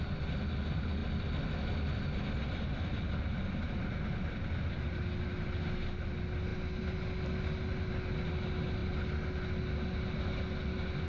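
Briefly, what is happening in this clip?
Yamaha FZ6 inline-four engine running steadily at a highway cruise of about 100 km/h, heard under a constant rush of wind on the microphone.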